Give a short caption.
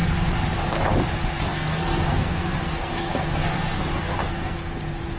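A vehicle's engine running steadily as it drives slowly over rough grass, heard from inside the cab: a low drone with road noise and a few knocks and rattles.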